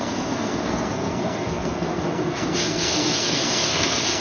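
JR West 115 series electric trains at a station platform: a steady mechanical hum and the noise of a slowly moving train. About two and a half seconds in, a loud hiss of air comes in and carries on.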